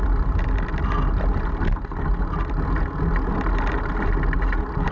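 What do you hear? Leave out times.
Riding noise from a Mongoose Argus fat bike picked up by its mounted camera: a continuous rumble of fat tyres on the trail and wind on the microphone, with frequent small knocks and rattles over bumps.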